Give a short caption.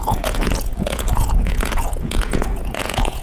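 Close-miked chewing of dry raw basmati rice: a dense, continuous crackle of hard grains being crunched between the teeth.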